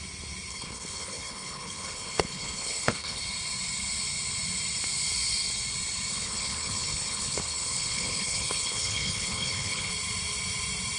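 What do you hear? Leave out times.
Viessmann Rexola-biferral boiler's gas burner firing with a steady hiss. The burner has just been replaced.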